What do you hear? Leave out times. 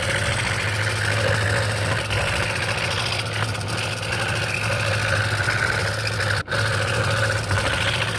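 Scroll saw running steadily.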